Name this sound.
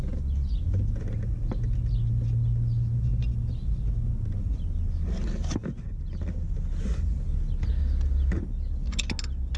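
rumble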